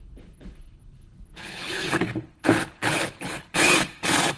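DeWalt 20V MAX cordless drill boring into the side of a boat hull. It runs briefly about one and a half seconds in, then goes in a string of short bursts, about two to three a second, as the trigger is pulsed.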